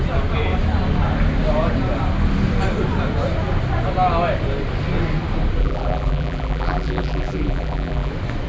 walking on the Road, Various shops voices, Traffic Sound
Please turn up the volume a little. Binaural recordings, Sony PCM D100+ Soundman OKM II
Taipei City, Taiwan, 15 April 2014